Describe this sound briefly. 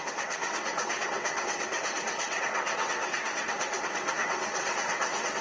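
Steam locomotive running: a steady, fast rhythmic beat of exhaust and wheels with strong hiss.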